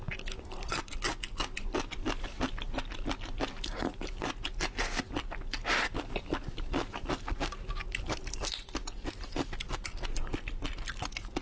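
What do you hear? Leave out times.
Close-miked chewing and crunching of seafood: a dense, irregular run of crisp clicks and wet mouth sounds.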